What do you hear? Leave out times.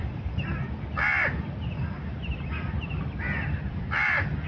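A crow cawing over and over, harsh short caws mostly in quick runs of two to four with brief pauses between the runs.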